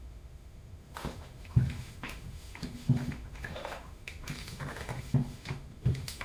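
Cotton print fabric being handled on an ironing table: rustling and flapping as the pieces are laid flat and smoothed, with a few soft knocks.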